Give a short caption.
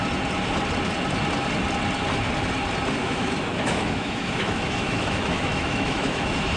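Hay wagon rattling as it is towed across a field behind a New Holland 570 small square baler, with the baler and the Case IH Maxxum 5140 diesel tractor running at working speed. A steady, loud mechanical clatter throughout.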